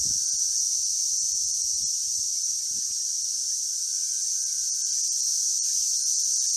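Steady, high-pitched drone of a tropical insect chorus in the trees, with a fainter steady tone beneath it and occasional low rumbles.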